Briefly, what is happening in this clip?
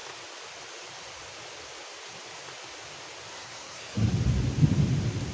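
Steady hiss of rain falling on the river.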